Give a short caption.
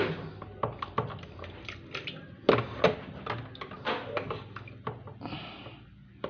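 Plastic rice ladle clattering and scraping in a refrigerator's plastic defrost-water drain tray, scooping out meltwater to tip into a plastic basin: irregular knocks and clicks over a low steady hum.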